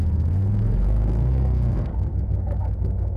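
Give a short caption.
Side-by-side UTV engine and drivetrain running at low trail speed, heard from inside the cab.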